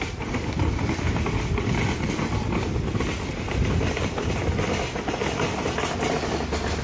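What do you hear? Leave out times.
Steady outdoor background rumble with a few short sharp clicks.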